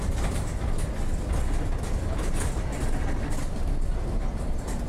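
Interior noise of a Translohr rubber-tyred, centre-rail-guided tram under way: a steady low rumble from the running gear, with occasional faint clicks and rattles.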